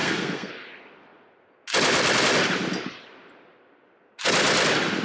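Soviet DS39 7.62×54R heavy machine gun firing three short bursts about two and a half seconds apart, each burst followed by a fading echo. The gun is on its slower infantry rate-of-fire setting.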